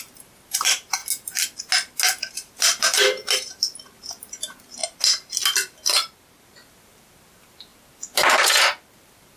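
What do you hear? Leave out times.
Brittle, rust-eaten steel of an old cleaver blade being broken away in pieces, with scattered sharp cracks and small fragments clinking.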